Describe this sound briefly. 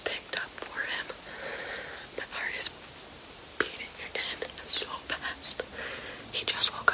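A woman whispering quietly, in short phrases with pauses between them.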